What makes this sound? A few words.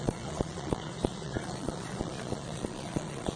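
machine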